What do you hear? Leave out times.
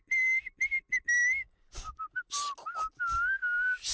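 A man whistling a wavering, warbling tune of short notes that rise and fall, in place of a snake charmer's pipe, to charm a snake.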